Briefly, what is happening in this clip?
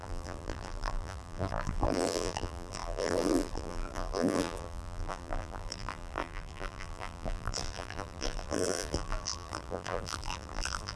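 Close-miked slurping of thick oil noodles in chili-oil sauce, with chewing in between.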